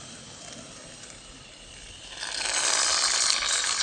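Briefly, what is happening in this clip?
Aerosol whipped-cream can spraying cream onto a crepe.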